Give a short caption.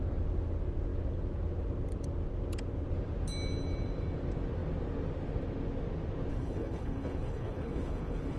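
Steady road and engine rumble heard inside a moving car.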